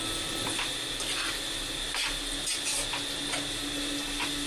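Steel spoon stirring and scraping okra and spices around a nonstick kadai, with irregular light clicks as the spoon knocks the pan.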